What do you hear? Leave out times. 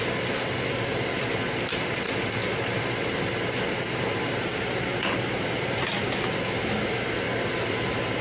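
Mackerel and vegetables sizzling steadily in a frying pan.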